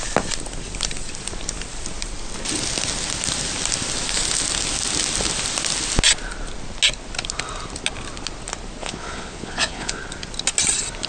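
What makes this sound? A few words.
campfire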